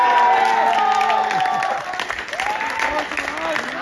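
Sideline spectators shouting and cheering as a try is scored from a driving maul, the voices held and overlapping. The shouts fade about halfway through and give way to scattered hand clapping.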